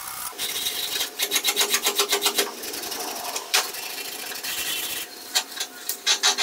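An abrasive pad scrubbing back and forth along the steel beam of a 9-inch Mauser vernier caliper, in quick even strokes, with a single sharp click about the middle.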